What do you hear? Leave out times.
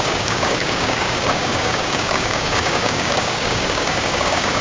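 Recorded rain-sound track: steady, even rain falling on a surface, with occasional faint drop ticks.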